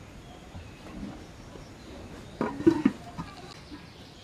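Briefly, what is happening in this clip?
Metal serving spoon knocking and scraping against a steel karahi of curry, several separate clinks.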